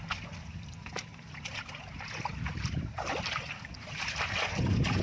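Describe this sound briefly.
Shallow water and wet sand sloshing and scraping as a plastic basket is scooped and dragged through them, with scattered small splashes and clicks.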